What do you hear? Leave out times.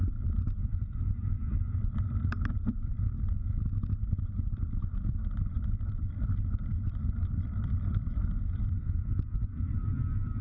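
Steady wind and trail rumble on an action camera's microphone while riding a mountain bike down a dirt trail.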